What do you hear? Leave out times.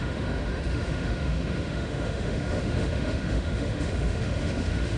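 Freight train's tank cars and covered hoppers rolling past, their steel wheels rumbling and clacking steadily on the rails. A faint steady high tone runs underneath.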